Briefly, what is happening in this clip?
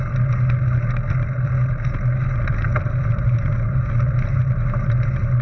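Steady wind and tyre rumble from a mountain bike rolling over a gravel track, heard through a GoPro HERO 3 in its housing.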